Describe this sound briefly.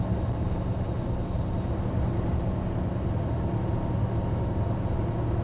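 Semi-truck diesel engine and road noise heard inside the cab while driving, a steady low drone.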